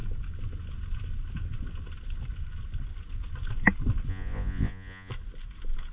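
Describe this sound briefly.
Underwater sound picked up by a camera in a waterproof housing during a dive.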